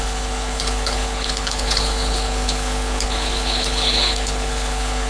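Computer keyboard typing: a quick run of key clicks about half a second in, then a few single clicks near the end, over a steady low electrical hum.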